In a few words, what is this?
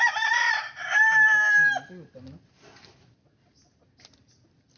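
rooster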